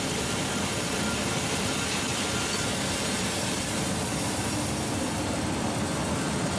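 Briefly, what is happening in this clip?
Aeromeh SAD aerodynamic grain separator running while cleaning and sizing wheat, with grain pouring from its outlet chutes into bags. The noise is even and continuous, with no breaks.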